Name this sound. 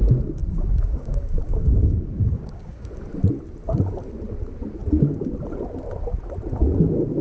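underwater water noise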